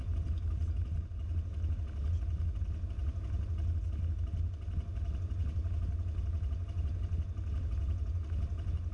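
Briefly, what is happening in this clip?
Cessna 172's piston engine and propeller running steadily at low power, heard from inside the cabin as a loud, deep, even drone.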